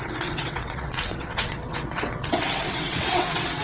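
Wooden spatula stirring poha upma in a frying pan, with faint scraping taps. A soft sizzle of the frying flakes comes up about two and a half seconds in.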